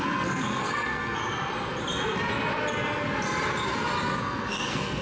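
Basketball game on a hardwood gym floor: a ball being dribbled and sneakers squeaking, with players' and spectators' voices echoing in the gym.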